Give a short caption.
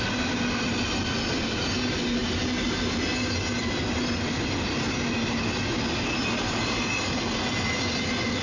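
Double-stack container well cars rolling past at speed: steady wheel-and-rail rumble with clickety-clack and a thin, wavering wheel squeal.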